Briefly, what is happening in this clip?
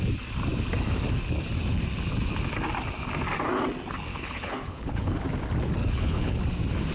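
Wind buffeting the microphone over the steady rumble and rattle of a mountain bike ridden fast down a dirt trail: tyres on loose ground, chain and frame clattering, with scattered sharp knocks from roots and rocks.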